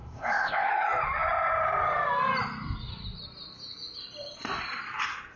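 One long animal call of about two seconds, falling slightly in pitch at its end, followed by a fainter high steady note and a short sharp sound near the end.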